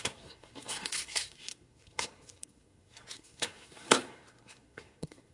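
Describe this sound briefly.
Light clicks and rattles of thin laser-cut ABS plastic revolver pieces being picked up and set down on paper.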